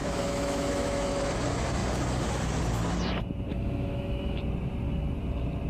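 Road traffic on a busy street: a loud rushing pass of a nearby vehicle with engine hum for about four seconds, which falls away sharply, then steadier, quieter traffic noise.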